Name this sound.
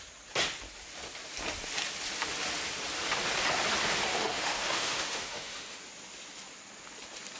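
machete chopping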